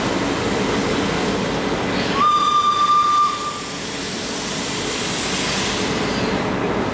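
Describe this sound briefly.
Steady running noise of a train hauled by a WP class 4-6-2 steam locomotive moving off slowly.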